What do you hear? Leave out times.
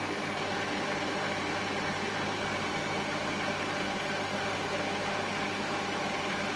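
Electric stand mixer motor running steadily, its dough hook working flour, milk and eggs into brioche dough.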